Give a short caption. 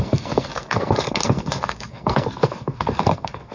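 Hands handling a cardboard box and its plastic packaging: an irregular run of knocks, taps and crinkling rustles.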